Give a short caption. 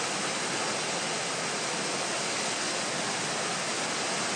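Tidal rapids rushing steadily, the whitewater of a large standing wave churning over the rocks during a very large tidal exchange.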